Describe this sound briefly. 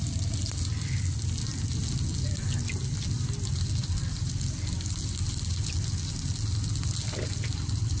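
Chicken breast frying in oil in a cast iron pan over a charcoal fire.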